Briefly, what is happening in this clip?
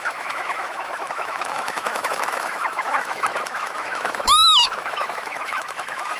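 A large flock of red knot calling as they bathe: a dense, steady chatter of many overlapping bird calls.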